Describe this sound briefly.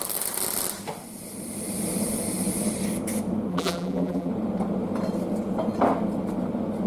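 Electric arc welding on steel: the crackling hiss of the arc comes in several short bursts.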